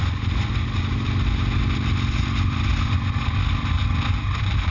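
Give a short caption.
Cruiser motorcycle's engine running steadily at cruising speed, a constant low drone mixed with wind and road noise, heard from a camera mounted on the bike.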